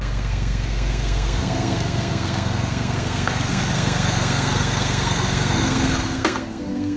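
Small automatic motor scooter's engine running as it rolls up and comes to a stop. The engine note ends about six and a half seconds in, followed by a couple of sharp clicks.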